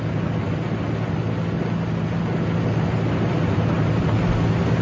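Propeller-driven transport aircraft engines droning steadily, a low even hum over a hiss.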